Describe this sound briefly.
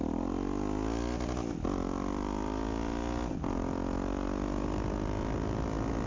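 Yamaha XT 660's single-cylinder engine running through an aftermarket stainless-steel exhaust, heard from the bike while riding: the engine pitch climbs and falls as it accelerates and eases off.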